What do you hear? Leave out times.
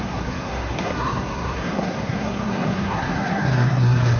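A low steady hum under scattered short, high-pitched animal chirps.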